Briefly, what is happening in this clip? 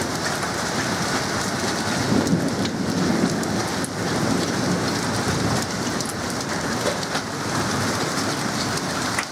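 Heavy rain mixed with small hail pelting the lawn and paving: a steady, dense hiss with scattered sharp ticks of hailstones.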